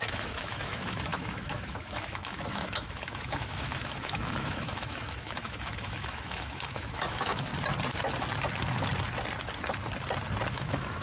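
Scattered light metallic clicks and knocks of a brake-pipe spanner working the brake-line union nuts on an ABS pump, a couple of sharper ones about seven and eight seconds in, over a low steady hum.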